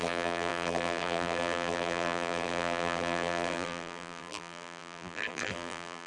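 Pickup truck's engine running steadily with a door open, dying away about three and a half seconds in. A few sharp clicks and knocks follow near the end, the last the loudest.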